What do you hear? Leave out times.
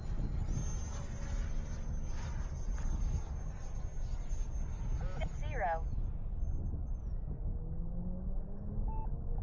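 Wind buffeting the microphone. Over it runs the thin, high whine of a radio-controlled electric ducted-fan jet in flight, its pitch stepping and sliding with throttle.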